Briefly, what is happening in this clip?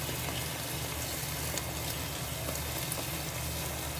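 Chicken, sauce and broccoli simmering in a covered pan under a glass lid: a steady soft bubbling, over a constant low hum.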